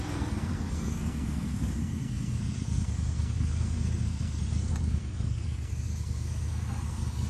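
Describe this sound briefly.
1966 Corvette's 396 big-block V8 idling steadily.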